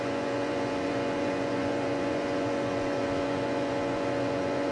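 Radyne induction heating system running with the power on while a part heats inside its copper work coil: a steady electrical hum of several held tones over a fan-like rush.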